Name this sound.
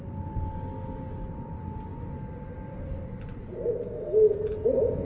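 owl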